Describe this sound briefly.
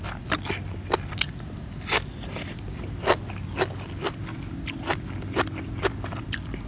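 A person eating grilled rice-field crab close to the microphone: irregular crisp crunches of the shell between bouts of chewing.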